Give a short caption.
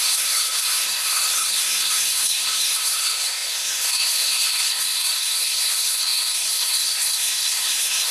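Electric angle grinder running under load, its disc grinding away the cured fiberglass-and-resin rim around a repair patch: a steady high whine over a rasping hiss, the whine wavering a little as the disc works.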